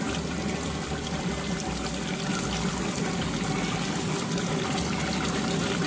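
Beef curry bubbling steadily in a large cooking pot.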